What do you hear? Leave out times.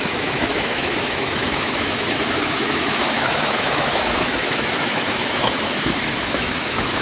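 Steady rushing forest ambience heard while walking a rainforest trail.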